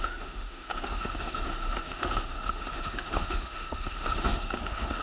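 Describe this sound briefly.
Wheelchair rolling over pavement, its wheels and frame rattling with many small clicks and knocks, over a steady high whine.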